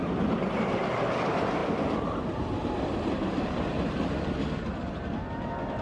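Giant Dipper wooden roller coaster train running over its wooden track, a loud continuous rumble and rattle through the timber structure, easing slightly toward the end. A few faint high-pitched glides come in near the end.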